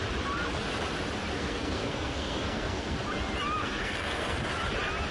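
Ocean surf washing steadily onto a sandy beach, a continuous rushing noise with a low rumble. Faint short bird chirps come now and then, clearest about halfway through.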